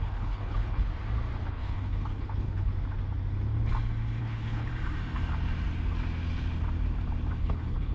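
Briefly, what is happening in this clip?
Mitsubishi Challenger 4WD driving slowly over a dirt track: steady low engine and tyre rumble with occasional knocks and rattles over the bumps.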